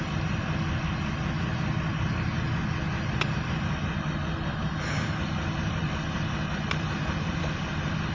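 HŽ series 7122 diesel railcar's engine running steadily with a low, even drone. Two sharp clicks, about three and six and a half seconds in, and a short hiss about halfway.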